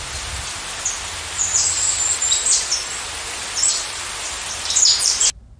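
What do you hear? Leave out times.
Outdoor park ambience.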